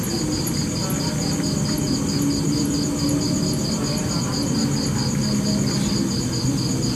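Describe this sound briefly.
Crickets chirping in steady, rapid pulsing trills at two pitches, one higher than the other, over a low background hum.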